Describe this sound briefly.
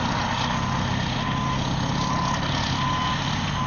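Caterpillar 631E wheel tractor-scrapers' diesel engines working under load, the engine note rising and falling.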